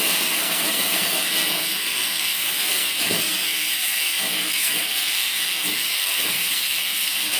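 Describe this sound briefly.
Tap water running into a sink as hands are washed, with a few light knocks.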